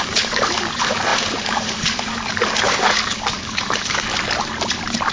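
Legs wading through shallow stream water, making irregular sloshing splashes with each step.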